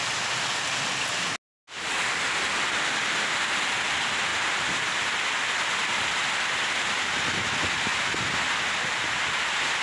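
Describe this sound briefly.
Heavy hailstorm: hail pelting down as a dense, steady hiss.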